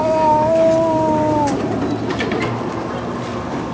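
One steady, pitched tone with overtones, like a held hum or call, lasting nearly two seconds and dipping slightly in pitch as it ends, followed by a few faint clicks.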